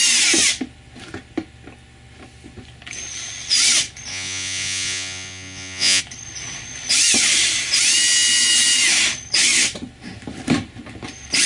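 Cordless drill run in several short bursts, its motor whine rising and falling, as it slowly bores holes through the soft plastic wall of a storage box. It is run slowly and in short bursts so the bit does not tear the box wall.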